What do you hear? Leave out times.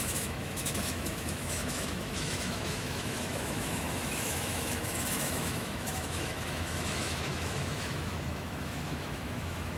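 Empty double-stack intermodal well cars of a freight train rolling steadily past: a continuous rumble of steel wheels on rail with irregular clickety-clack from the wheels over the rail joints.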